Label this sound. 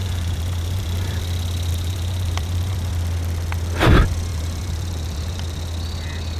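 hum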